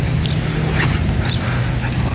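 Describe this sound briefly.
A Samoyed and a Keeshond puppy play-wrestling: dog vocal sounds and scuffling.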